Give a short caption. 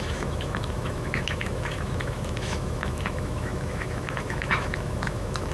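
A cat crunching dry kibble, a quick, irregular run of small crunches as it chews.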